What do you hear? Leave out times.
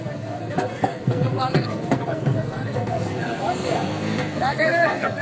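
Crowd of many people talking and calling out over one another, with no single clear voice.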